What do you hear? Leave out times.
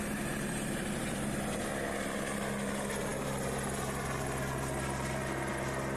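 Airbus H125 (Écureuil) single-turbine helicopter hovering close by, a loud steady rotor and turbine sound.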